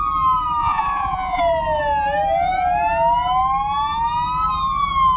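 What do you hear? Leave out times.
Fire vehicles' sirens sounding as they drive past.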